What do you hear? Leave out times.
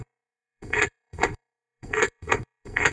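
Car key being put into the ignition slot over and over.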